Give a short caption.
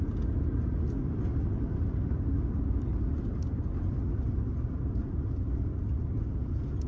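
Steady low rumble inside the cabin of a Singapore Airlines Airbus A350-941.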